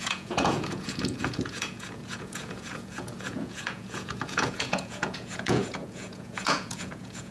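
Allen-key driver unscrewing the pistol-grip screw of an airsoft M4-style lower receiver: light rubbing and clicking of the tool in the screw, with scattered knocks of the receiver and stock being handled on a table, the sharpest about half a second in and again around five and a half and six and a half seconds in.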